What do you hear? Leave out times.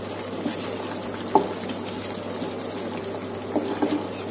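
Masala paste sizzling steadily in a frying pan as fried brinjal halves are stirred into it, with three sharp knocks of a wooden spatula against the pan.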